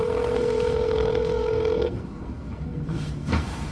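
Ringback tone of an outgoing phone call, played from a mobile phone's speaker: one steady tone lasting about two seconds, a pause of about two seconds, then the tone starts again at the end. A short click comes about three and a half seconds in.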